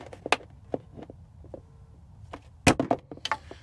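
Collapsible fold-flat bowl being snapped open by hand: a run of sharp plastic clicks and snaps as its panels are pushed into shape. The loudest snaps come about three seconds in.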